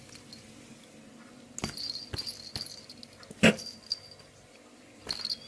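A dog making a few short sounds while a cat paws at it, the loudest a little past halfway, with light clicks between them.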